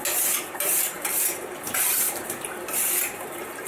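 A blade being stroked on a wet whetstone under a running kitchen tap: quick rasping strokes, about two a second, over the hiss of the water, with a knock near the end.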